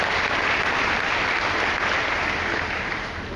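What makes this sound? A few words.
applause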